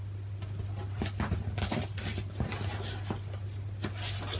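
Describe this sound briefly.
A large picture book's paper pages being handled and turned.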